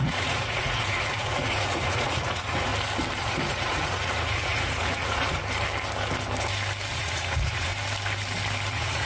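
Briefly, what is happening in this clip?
Chicken liver simmering in sauce in a non-stick frying pan.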